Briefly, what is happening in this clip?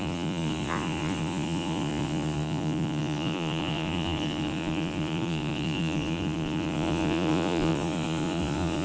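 A steady engine drone.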